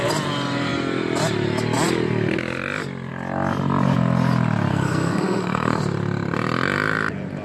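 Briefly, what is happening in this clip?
Small dirt bike engines being ridden around a track, revving up and easing off again and again, so the pitch rises and falls.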